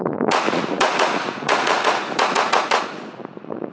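Glock 45 9mm pistol firing a rapid string of about ten shots, several in quick pairs, starting about half a second in and ending about three seconds in, over a steady rush of noise.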